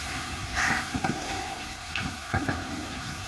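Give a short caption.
Wooden spoon stirring chicken and browned onions in a large aluminium pot, with faint sizzling and scattered knocks of the spoon against the pot, ending in a quick run of short ringing knocks.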